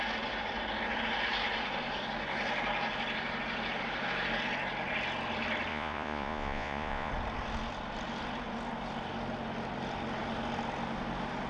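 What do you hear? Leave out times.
Robinson R22 Beta II helicopter's four-cylinder Lycoming piston engine running steadily at low power on the ground, with the rotors turning, during warm-up after engine start.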